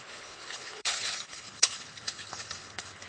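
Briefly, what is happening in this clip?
Dry leaf litter and twigs rustling and crackling as they are handled.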